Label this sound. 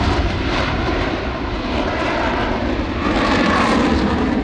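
jet aircraft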